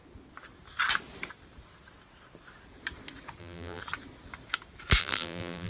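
Toy cap gun's action being worked by hand, the hammer cocking and snapping with sharp mechanical clicks: one sharp click about half a second in, a few light clicks, then two loud snaps in quick succession near the end.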